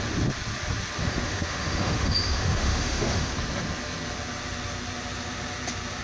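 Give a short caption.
Crawler bulldozer working: its diesel engine running with a continuous low clatter of the steel tracks.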